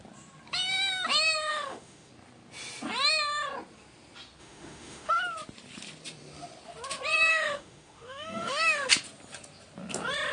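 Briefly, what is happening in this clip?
Cats meowing again and again, about ten short meows that rise and fall in pitch, with pauses between them, from a black-and-white kitten and a ginger-and-white cat asking to be fed.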